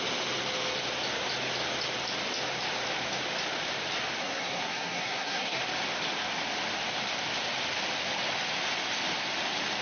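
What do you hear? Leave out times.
Steady rushing and churning of canal water pushed along the hull of a passing inland push convoy, a motor cargo ship pushing a lighter barge.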